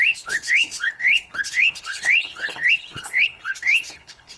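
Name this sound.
bird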